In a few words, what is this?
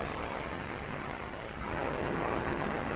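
ocean waves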